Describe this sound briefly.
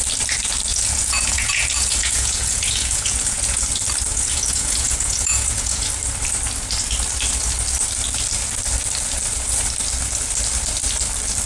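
Breadcrumb-coated paneer strips deep-frying in hot oil in a kadhai.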